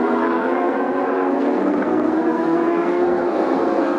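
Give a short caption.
Endurance racing superbike engine at high revs.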